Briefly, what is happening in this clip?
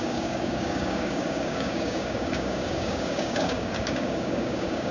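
JCB 3DX backhoe loader's diesel engine running steadily under working load while the backhoe arm digs and swings.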